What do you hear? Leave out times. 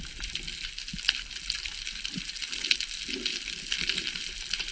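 Underwater sound picked up by a swimming diver's camera: a constant hiss dotted with many small crackling clicks, with irregular low swishes of water moving past the housing.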